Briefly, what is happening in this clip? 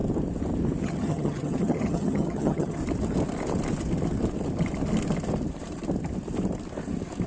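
Wind buffeting the microphone over the steady rumble of mountain bike tyres rolling on a sandy dirt track, with frequent small rattles and clicks from the bike.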